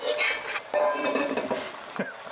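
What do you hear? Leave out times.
A stainless steel bowl used as a makeshift lid clanking and scraping against a metal steamer pot, with a couple of sharp metal knocks and some ringing, over a hiss of sizzling from the hot pot.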